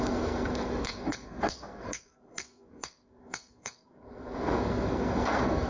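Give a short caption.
Small ball-peen hammer lightly tapping a bearing housing into the metal can of a brushless RC helicopter motor.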